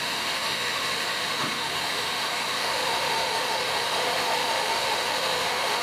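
Warco Super Mini Lathe with its brushless motor running, the spindle turning a brass piston blank against the cutting tool: a steady mechanical whine made of several steady tones, with one more tone joining about two and a half seconds in.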